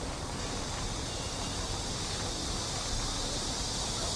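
Steady outdoor street ambience: a low background rumble with a continuous high hiss over it, and no single distinct event.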